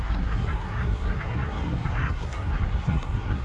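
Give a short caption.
Wind buffeting the microphone of a road bike riding at about 35 km/h, a loud, steady low rumble.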